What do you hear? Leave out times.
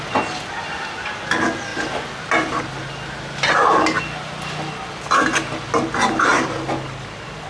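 A metal spoon stirring pieces of rooster meat with spices in a metal pot, with irregular clinks and scrapes against the pot's side as the meat fries.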